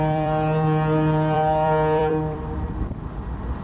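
A ship's horn sounding one long, steady blast that stops about two and a half seconds in.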